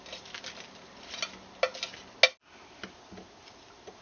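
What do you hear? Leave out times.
Wooden chopsticks tapping and clinking against a tray and a porcelain platter as mini pancakes are moved across, with scattered sharp clinks of dishes.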